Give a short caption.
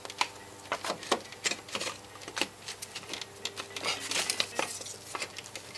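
Irregular clicks, light knocks and rustling of rubber hoses and metal fittings being handled and worked loose by gloved hands on a motorcycle engine's top end.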